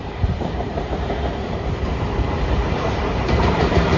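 Freight train hauled by a JR Freight EF210 electric locomotive approaching on the tracks. Its rumble and wheel noise grow steadily louder.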